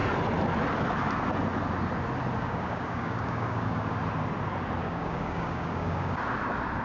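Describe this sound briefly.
Road traffic, cars passing with an engine hum in the first part.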